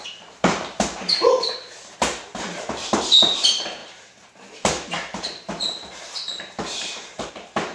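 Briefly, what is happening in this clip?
Boxing gloves landing in quick, irregular clusters of punches during sparring, mixed with short high squeaks of sneakers on the gym floor as the boxers move.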